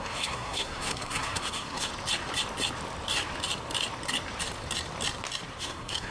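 Knife scraping a raw cow's foot on a wooden cutting board, short rasping strokes about three a second.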